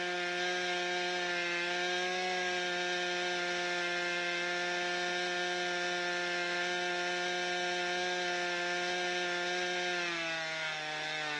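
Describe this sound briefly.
Hangar 9 Sundowner 50's JEN .57 model aircraft engine running on the ground.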